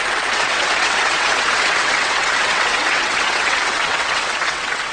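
Studio audience applauding a punchline. The applause holds steady and fades away near the end.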